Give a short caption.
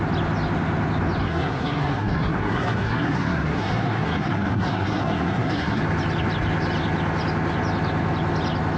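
Small birds chirping over and over in the background.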